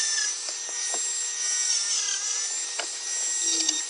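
Handheld rotary tool running at steady high speed with a high whine, its small bit grinding against the laptop's case. It starts up abruptly.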